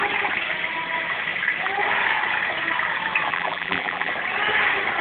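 Kitchen tap turned on, its stream pouring steadily into a bowl that is filling in a stainless steel sink.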